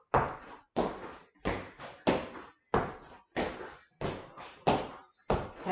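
Feet landing on the floor again and again as a person jumps both feet forward and back from a plank: a series of thuds, about one and a half a second.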